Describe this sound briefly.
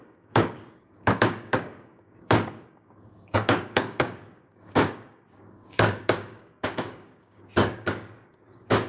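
Mallet striking a wood-carving gouge as it cuts into a wooden moulding.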